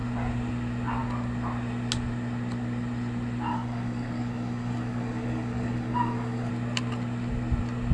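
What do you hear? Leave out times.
A steady low hum runs throughout.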